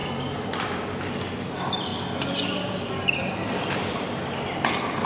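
Badminton rackets striking shuttlecocks, several sharp hits a second or more apart, with short squeaks of shoes on the court floor. A steady low hum runs underneath.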